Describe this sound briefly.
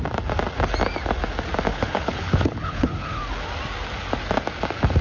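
Fireworks display: a steady dense crackling from glittering gold stars, with several sharp bangs of shells bursting.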